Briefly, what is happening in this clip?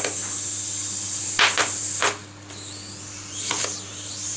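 High-voltage electric arcs from a TV flyback transformer with tripler (about 20 kV) discharging across pencil graphite on paper: a steady hiss broken by loud sharp snaps at irregular intervals, some coming in quick clusters, over a steady low hum.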